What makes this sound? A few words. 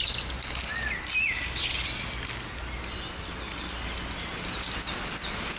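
bird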